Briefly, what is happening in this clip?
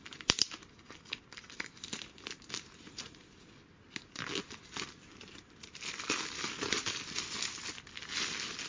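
Plastic shrink-wrap being torn and peeled off a Blu-ray case, crinkling and crackling with many small clicks.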